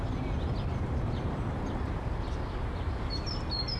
TP Rauenberg
...DER TRIGONOMETRISCHE PUNKT 1. ORDNUNG RAUENBERG IST DER AUSGANGSPUNKT FÜR DIE BERECHNUNG DER GEOGRAPHISCHEN KOORDINATEN DES PREUSSISCHEN HAUPTDREIECKSNETZES. ALS ZENTRALPUNKT BESTIMMT ER AUCH DIE LAGE UND DIE ORIENTIERUNG DES HEUTIGEN DEUTSCHEN HAUPTDREIECKSNETZES AUF DEM ALS BEZUGSFLÄCHE GEWÄHLTEN BESSEL-ELLIPSOID.
LÄNGE UND BREITE (LAGE) SOWIE AZIMUT (ORIENTIERUNG) WURDEN AUS ASTRONOMISCHEN MESSUNGEN DER JAHRE 1853 UND 1859 ABGELEITET...